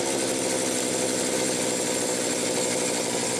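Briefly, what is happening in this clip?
Homelite 330 two-stroke chainsaw engine running on the bench while its carburetor is being adjusted with a screwdriver.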